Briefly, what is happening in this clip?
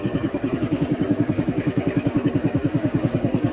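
Motorcycle engine running steadily while riding along a dirt track, with a rapid even firing beat.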